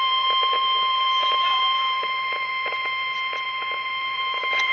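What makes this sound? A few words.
weather radio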